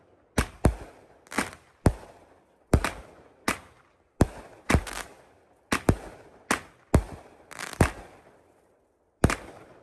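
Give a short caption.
Consumer 200 g firework cake firing its 16 shots.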